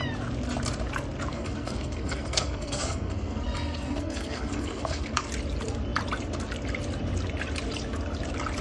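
Water splashing and dribbling as hands scoop and pour bathwater over a kitten in a soapy tub. A young kitten gives two short, high-pitched mews, one at the very start and one about four seconds in.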